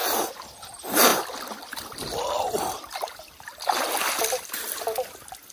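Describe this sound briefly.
Splashing of a person moving through shallow creek water, with a couple of louder splashes early on and a running-water background, mixed with short wordless vocal sounds from the bather in the cold water.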